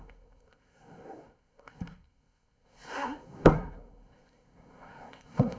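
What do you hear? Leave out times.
A cardboard box being slid out of its cardboard sleeve and handled on a wooden tabletop: sliding and rustling of card with a few dull knocks.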